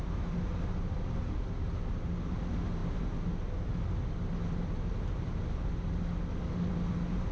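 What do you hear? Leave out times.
Manitex 50128 boom truck cruising at highway speed, heard from inside the cab. The diesel engine drones steadily under a constant rush of road and tyre noise.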